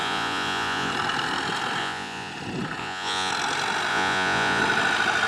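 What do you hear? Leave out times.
Kubota M6040SU tractor's four-cylinder diesel engine running steadily.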